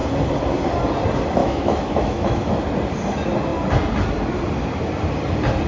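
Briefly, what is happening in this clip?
JNR 185 series electric train departing and running past along the platform, a steady rumble of wheels on rail. A few sharp clicks come later as the cars cross rail joints.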